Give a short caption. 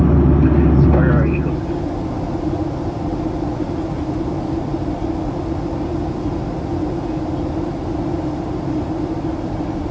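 Steady cabin noise inside a Boeing 737-800 airliner in descent: the even drone of engines and airflow heard through the cabin.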